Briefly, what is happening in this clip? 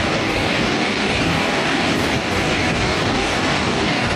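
Stigfossen waterfall rushing: a loud, steady noise of falling white water.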